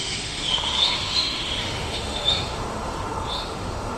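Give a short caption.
Small birds chirping.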